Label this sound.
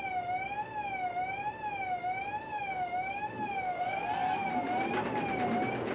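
warning siren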